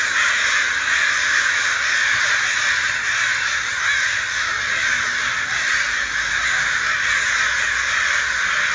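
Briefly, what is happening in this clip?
A large flock of birds in the treetops calling all at once, a steady unbroken din of many overlapping calls.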